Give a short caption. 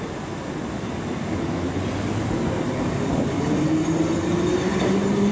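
London Underground Piccadilly line 1973 Tube Stock train.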